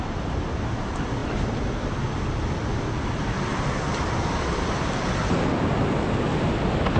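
Steady rush of whitewater river rapids, growing louder about two-thirds of the way through.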